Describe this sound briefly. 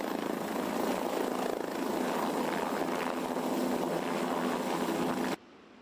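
MQ-8C Fire Scout unmanned helicopter (Bell 407 airframe) in a low hover, its main rotor and turbine making a loud, dense steady noise.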